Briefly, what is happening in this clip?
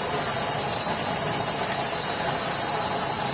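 Chorus of crickets and other insects singing.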